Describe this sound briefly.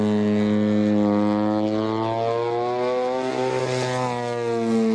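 Propeller engine of a 104-inch Slick radio-controlled aerobatic plane running in flight, a steady drone whose pitch rises and falls as the plane throttles and manoeuvres.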